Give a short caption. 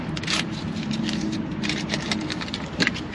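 Steady low hum of a vehicle engine running.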